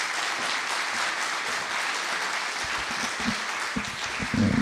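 Audience applauding. Near the end, knocks and a loud low rumble come through the microphone as the speaker lowers the microphone stand.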